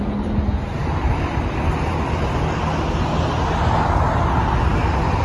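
Steady rumble and hiss of the aircraft tow tug's engine pulling the Boeing 747 out of the hangar, swelling a little in the middle.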